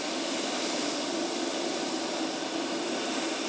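Boeing 747 cargo jet's four turbofan engines running as it taxis: a loud, steady rush with a faint low hum underneath.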